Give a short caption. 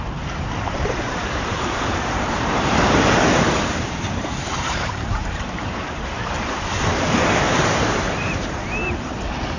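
Small waves breaking and washing up a sandy beach.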